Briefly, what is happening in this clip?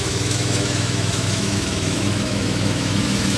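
Riding lawn mower's engine running steadily under load while cutting grass.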